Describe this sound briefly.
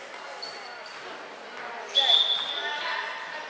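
Basketball game in an echoing gym: a basketball bouncing on the hardwood floor and voices of players and spectators. A few short, sharp high squeaks stand out.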